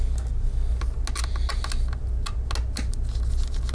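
Light, irregular clicks and taps as a small Torx T5 screwdriver and the tiny bottom-cover screws are handled against a laptop's underside, the sharpest click about three seconds in, over a steady low hum.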